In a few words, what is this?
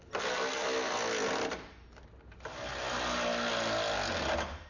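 cordless ratchet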